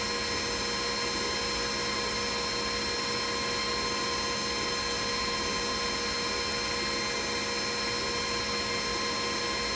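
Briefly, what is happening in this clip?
Glowforge laser cutter running while it engraves: a steady whirring hum of its fans, with steady high whines in it and no change in level.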